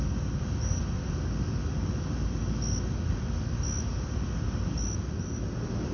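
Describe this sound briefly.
Crickets trilling steadily at night in a high, rapidly pulsing chorus.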